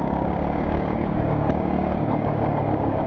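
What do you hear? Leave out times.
Go-kart engine running continuously, heard from on board the kart.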